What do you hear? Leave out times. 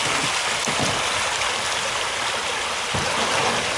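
Shallow river rushing steadily over a rocky riffle.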